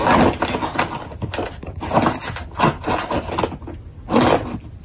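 Pomeranian shifting and turning around inside a cardboard box, its paws and body scraping and rustling against the cardboard in a run of short scuffles.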